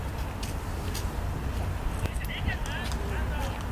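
Outdoor crowd ambience: indistinct voices of people talking in the background over a steady low rumble, with a few brief high-pitched sounds around the middle.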